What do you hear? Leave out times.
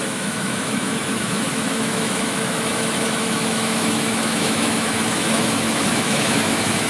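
Electric cargo tricycle's drive motor and rear wheels spinning on a roller test bench: a steady hum with a low whining tone.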